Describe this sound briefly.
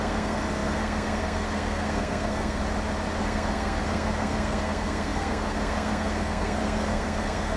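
BMW X7 xDrive40d's 3.0-litre straight-six diesel idling steadily.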